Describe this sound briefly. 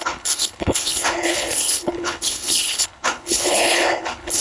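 Double-edge safety razor (Phoenix Artisan Accoutrements Phantom Blue) scraping through lathered stubble on a shaved head.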